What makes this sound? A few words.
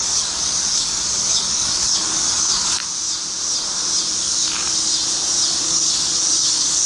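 insects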